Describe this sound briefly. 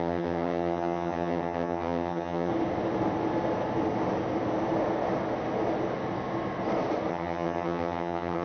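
JR Kyushu 813 series electric train running at speed, heard from just behind the driver's cab: a steady rumble of wheels on rail and motor noise with a held tone.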